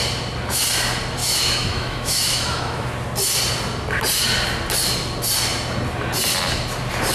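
Short, sharp exhalations from a martial arts student performing a form, one hissed breath with each strike or block, about one or two a second.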